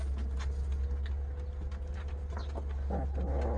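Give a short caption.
Birds chirping faintly in the background over a steady low rumble.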